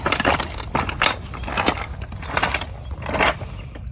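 Footsteps on loose shoreline stones: a series of uneven steps, with the rocks knocking and shifting underfoot, two of them louder than the rest.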